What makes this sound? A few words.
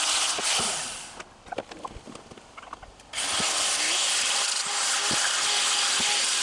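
angle grinder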